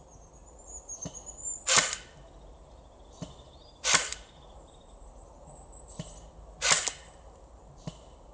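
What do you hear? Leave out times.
Snow Wolf SW-02A CQB Barrett (M82A1) airsoft sniper replica firing from about 40 m away.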